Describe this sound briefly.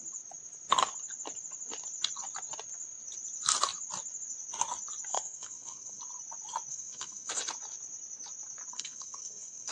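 Close-miked eating by hand: chewing and crunching of food with scattered sharp clicks and smacks, over a steady, high, pulsing insect trill.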